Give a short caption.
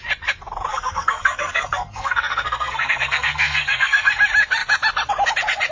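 Lyrebird calling in mimicry.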